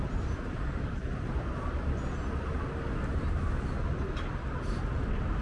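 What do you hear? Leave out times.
Orion VII diesel transit bus heard from inside the cabin: a steady engine and road rumble while it drives.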